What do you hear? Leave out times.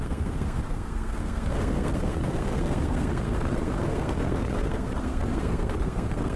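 Wind rushing over the microphone of a motorcycle riding at road speed, with the bike's engine running underneath.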